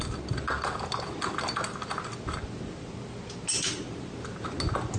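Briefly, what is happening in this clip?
Metal hand tools and engine parts clicking and clinking during work on a Yamaha TDR250 engine's intake side, with scattered light taps and a few sharp clicks.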